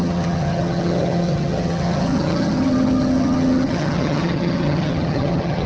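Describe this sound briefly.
Polaris RZR side-by-side engine running under way on a trail, its pitch rising and falling several times as the throttle is worked.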